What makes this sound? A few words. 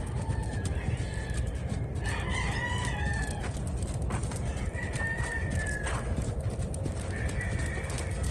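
rooster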